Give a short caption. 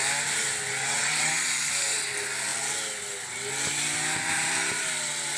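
Petrol brush cutter engine running, revving up and down again and again as the blade sweeps through dry grass and weeds.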